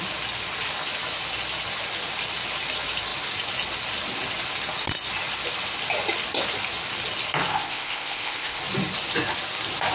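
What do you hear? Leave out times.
Kangkong (water spinach) stems sizzling in a wok, with a metal ladle scraping and clacking against the pan as they are stirred.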